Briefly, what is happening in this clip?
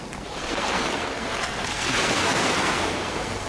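Small Mediterranean waves breaking and washing up onto a sandy shore.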